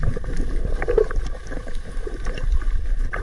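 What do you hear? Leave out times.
Muffled underwater sound from a submerged camera: a steady low rumble of water moving against it, with scattered clicks and bubbling and a faint steady hum throughout.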